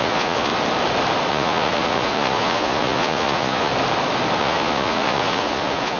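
Steady, even hiss of background noise, beginning to fade out near the end.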